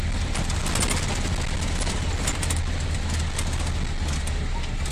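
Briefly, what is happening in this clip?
Vehicle engine running with a loud, steady low drone, heard from inside the cab while driving on a dirt road.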